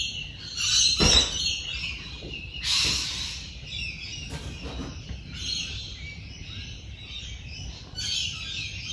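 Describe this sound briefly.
Birds chirping and calling.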